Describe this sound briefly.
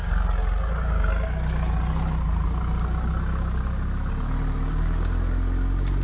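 Jeep Cherokee's engine revving hard as it pushes through deep mud.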